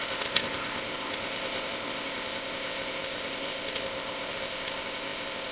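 Audio from a VLF natural-radio receiving system: irregular sharp clicks and crackles of sferics, radio impulses from distant lightning, over hiss and a steady mains hum with its harmonics.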